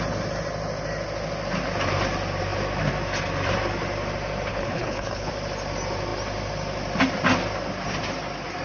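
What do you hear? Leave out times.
JCB 3DX backhoe loader's diesel engine running steadily while loading a tractor trailer.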